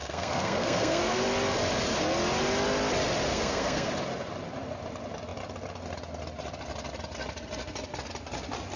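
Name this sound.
car engine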